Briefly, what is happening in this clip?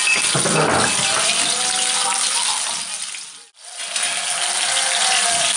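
Tofu pieces frying in hot oil in a wok with a steady sizzle.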